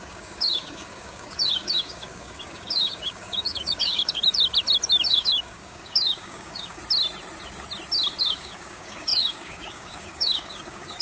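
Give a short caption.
Kecial kuning (a white-eye) singing in full voice.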